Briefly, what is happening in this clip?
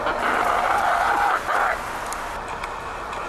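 Chickens clucking and calling in a long run of short calls.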